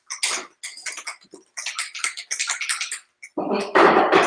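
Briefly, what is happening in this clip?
Aerosol can of Plasti-Dip being shaken.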